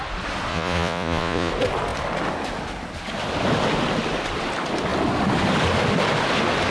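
Small waves breaking and washing up over the shingle at the water's edge, swelling twice, the second surge the loudest, about six seconds in.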